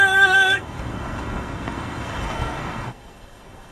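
A woman's drawn-out vocal whoop for the first moment, then the steady road and engine noise heard inside the cab of a moving camper van, which drops away to a quieter background a little after three seconds.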